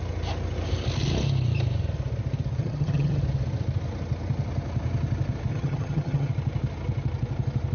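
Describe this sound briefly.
Single-cylinder commuter motorcycle engine starting at once.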